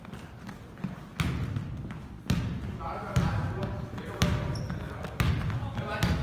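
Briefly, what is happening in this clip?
Pickup basketball game on a hardwood court: the ball thuds as it is dribbled and bounced, sneakers give short high squeaks, and players' voices come and go.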